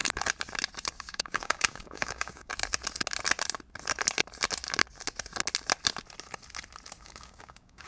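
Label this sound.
plastic packaging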